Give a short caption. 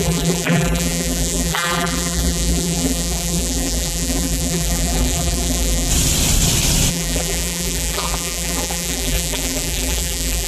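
Salted fish frying in oil in a wok.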